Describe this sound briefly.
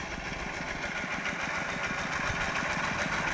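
Two-wheel walking tractor's single-cylinder diesel engine running as the tractor, pulling a trailer, approaches along a dirt track, growing steadily louder.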